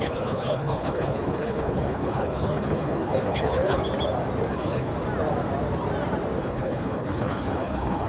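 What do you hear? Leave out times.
Indistinct chatter of many voices mixed together, with a few short clicks.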